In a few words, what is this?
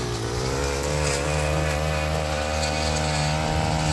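lawn edger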